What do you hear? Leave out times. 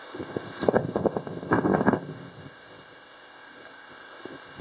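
Scanner radio carrying emergency-dispatch talk: three bursts of indistinct, narrow-sounding radio voices with short gaps between them.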